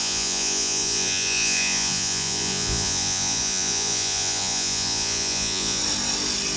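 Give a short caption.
Horizontal glass beveling machine running steadily, its row of grinding-wheel motors giving a steady hum under a high hiss while a glass sheet is fed through.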